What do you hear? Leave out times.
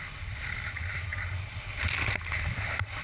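Wind buffeting a small camera microphone while a small craft skims fast over choppy sea, water rushing and splashing past, with several sharp knocks at irregular intervals as it slaps through the chop.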